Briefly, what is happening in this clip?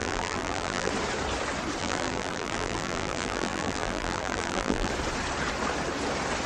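Steady rushing wash of lake water past a moving boat, mixed with wind on the microphone.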